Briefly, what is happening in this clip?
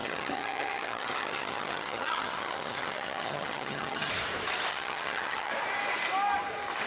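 Rink sound of ice hockey in play: skates scraping the ice, sharp clacks of sticks and puck, and players' short shouts ringing through the arena.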